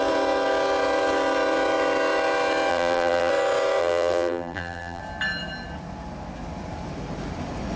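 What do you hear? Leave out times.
Multi-chime air horn of a CSX GE ES44AH diesel locomotive, sounded in three long blasts with the last the longest, over the low rumble of the approaching train.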